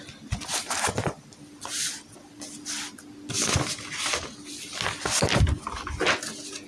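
Sheets of paper being handled and shifted on a cloth-covered table: soft, irregular rustling with a few sharper paper snaps, the sharpest near the end.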